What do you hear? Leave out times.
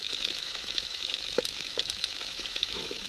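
Underwater ambience in a shallow sea bay: a steady hiss with a dense scatter of small crackling clicks and occasional faint low blips.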